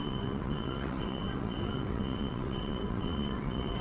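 Steady low rumble of a Bombardier B-series electric multiple unit running, heard from inside the carriage, with a short high beep repeating about twice a second.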